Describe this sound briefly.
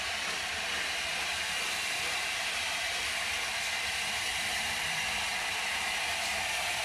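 LNER Class A4 Gresley Pacific 60009 Union of South Africa, a three-cylinder steam locomotive, pulling away from a stand with its train, a steady hiss of steam over the exhaust, slowly getting louder as it draws nearer.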